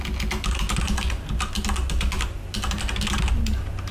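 Typing on a computer keyboard: a quick run of key clicks broken by a couple of brief pauses.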